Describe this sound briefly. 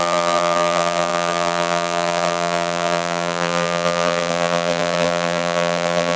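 Mercury 3.3 two-stroke outboard motor running steadily at an even pitch, a new engine being run in.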